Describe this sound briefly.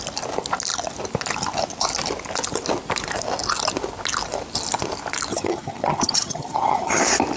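Close-miked chewing of braised stingray: wet, crunchy bites, with the stingray's cartilage cracking as it is chewed, in a dense, irregular run of crackly clicks.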